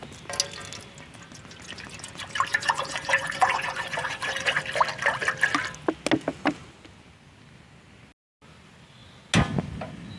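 Water poured from a plastic bottle into an empty aluminium mess tin, splashing and ringing against the metal for about five seconds, then a few knocks. Near the end comes a single sharp click.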